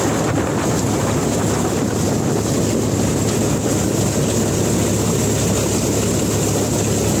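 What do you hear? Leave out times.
Satnam 650 mini combine harvester running steadily while harvesting wheat, heard from on top of the machine beside its grain tank: a loud, even mechanical din over a low engine hum.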